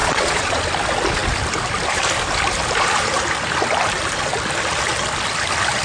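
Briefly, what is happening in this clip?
Shallow water running and trickling over rocks into a pool.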